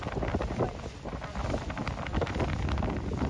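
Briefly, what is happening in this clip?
Wind buffeting the microphone on a moving boat, a loud, gusty low rumble over the rush of water past the hull.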